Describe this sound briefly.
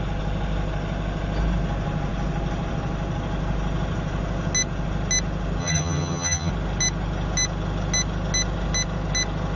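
Aftermarket reversing parking-sensor buzzer beeping at one steady pitch.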